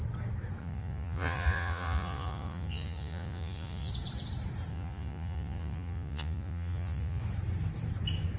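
Outdoor ambience with a steady low rumble, a short rush of sigh-like noise about a second in, and a bird singing briefly a few seconds later.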